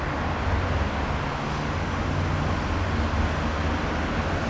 Rijeka, Croatia - train rijeka street